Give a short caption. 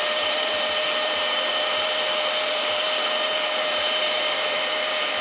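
Hoover CleanSlate carpet and upholstery extractor (wet vacuum) running steadily, a constant motor whine over the rush of its suction as it washes and sucks up water from fabric upholstery.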